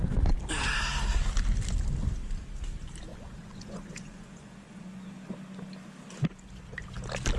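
Water splashing and sloshing as a camera goes into a shallow canal, then muffled underwater sound with a steady low hum, a sharp knock near the end.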